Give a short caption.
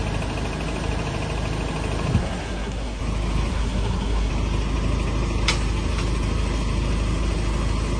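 Land Rover Discovery 2 engine running steadily at idle.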